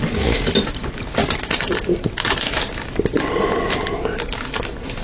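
Clear polyethylene zip-lock bags of small frame parts crinkling faintly as they are handled, with a few soft clicks in between.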